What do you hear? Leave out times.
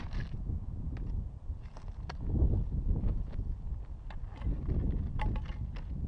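Clusters of scraping and rattling as stony, pebbly soil is scraped and dug by hand to recover a metal-detector target, over a steady low rumble of wind on the microphone.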